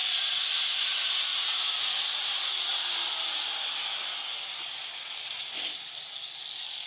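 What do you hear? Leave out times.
Handheld angle grinder cutting into a concrete wall, a loud, steady high whine with grinding rasp, chasing the recess and conduit groove for a light switch box.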